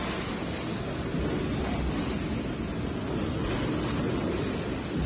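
Steady noise of an automatic empty plastic bottle bagging machine running, with a few brief faint hisses as it pushes rows of bottles into place.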